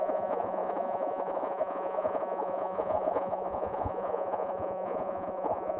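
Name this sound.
skateboard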